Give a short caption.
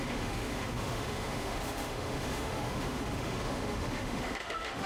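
Shallots sizzling in a hot sauté pan over a gas burner, in the butter and oil the steak was seared in.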